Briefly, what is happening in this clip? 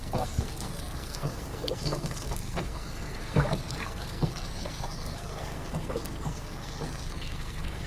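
Water pouring and dripping off a cast net as it is hauled out of the water onto the boat.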